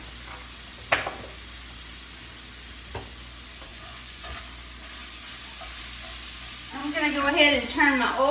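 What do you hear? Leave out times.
Ground beef cooking faintly in a skillet while a spoon stirs it, with a few light clicks of the spoon against the pan.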